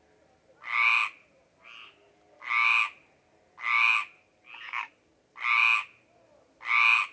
Chemin du Collet, Tourrette-Levens, France - Nocturnal Concerto of Frogs
Nocturnal concerto of common frogs by a swimmingpool in the Nice hinterland.
Set up: Tascam DR100 MK3 / Lom Usi Pro mics in ORTF.
France métropolitaine, France, 27 July, 00:30